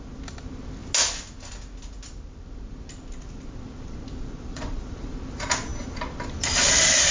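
Light clicks and taps of metal parts being handled, with one sharp click about a second in. About six and a half seconds in, a cordless drill starts running, driving a self-tapping screw into the sheet-metal fixture housing to fasten a lamp bracket.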